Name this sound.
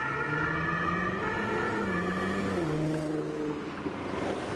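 siren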